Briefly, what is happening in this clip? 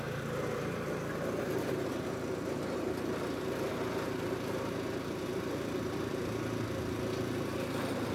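Wheeled petrol snow blower's engine running steadily as it is pushed along, clearing snow from a garden path.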